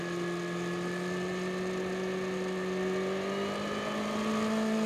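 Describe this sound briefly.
Yamaha FZ6 Fazer S2's inline-four engine running under way up a mountain road, its note rising and falling as the throttle is rolled on and off through the bends.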